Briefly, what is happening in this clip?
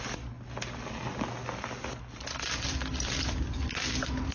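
Hands crushing dyed gym chalk.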